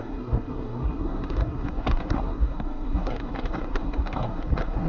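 Car cabin noise picked up by a dashcam while driving on a wet road: a steady low engine and road rumble with repeated low thumps, and scattered sharp ticks from about one and a half seconds in.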